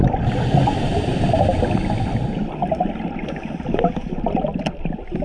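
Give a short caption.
Scuba diver breathing through a regulator underwater.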